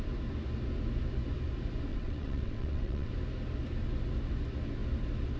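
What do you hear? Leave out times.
Steady low rumble of a stationary Metrolink commuter train with its diesel power idling, heard from inside the passenger coach.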